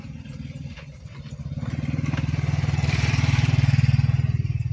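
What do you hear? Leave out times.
A vehicle drives past close by.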